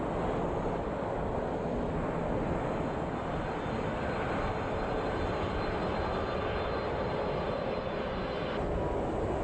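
Boeing 747-400's four jet engines running steadily as the jumbo jet comes in on final approach and flares to land. The sound sets in abruptly and turns deeper about eight and a half seconds in.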